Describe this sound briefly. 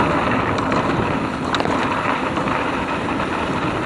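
Mountain bike rolling down a gravel singletrack: steady tyre noise on loose gravel mixed with wind on the microphone, with small rattles and clicks from the bike.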